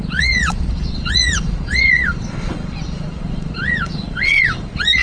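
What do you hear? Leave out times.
A newborn kitten, about three days old, mewing in thin, high-pitched squeaks.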